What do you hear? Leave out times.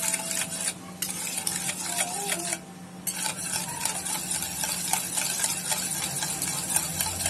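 Wire balloon whisk beating fresh cream and powdered sugar in a bowl.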